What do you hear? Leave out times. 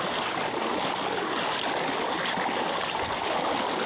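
Floodwater sloshing and swishing around legs as people wade through it, over the steady rush of the flowing current.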